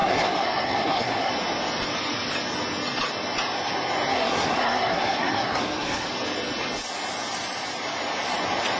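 Horizontal baler's motor and hydraulic pump running steadily with a whirring noise, with a few light clicks about three seconds in.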